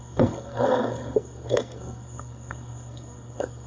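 A sharp knock about half a second in, then a brief rustle and a few light clicks and taps as a power cable and its plug are handled on a tabletop.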